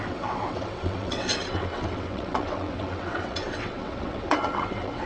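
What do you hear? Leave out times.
Steel ladle stirring thin masala gravy in a stainless-steel kadhai.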